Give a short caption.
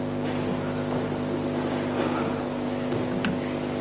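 Steady electrical mains hum on an old videotape recording.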